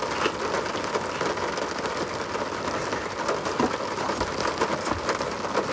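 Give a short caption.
Steady rain falling.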